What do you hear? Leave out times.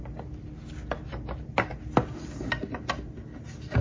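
Small plastic and metal parts of a diecast model truck being handled and fitted together by gloved hands: scattered sharp clicks and taps, with stretches of soft rubbing and scraping.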